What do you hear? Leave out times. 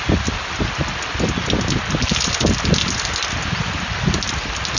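Steady rain, with water dripping off a canvas boat awning, giving an even hiss.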